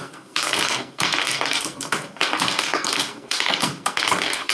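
Rapid plastic clicking and clatter of a mechanical keyboard being worked by hand: keycaps pulled off the switches and tossed onto the desk, starting about half a second in.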